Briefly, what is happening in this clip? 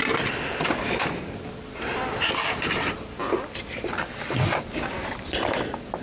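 Small clicks, taps and scraping of tools and parts being handled during fine soldering work.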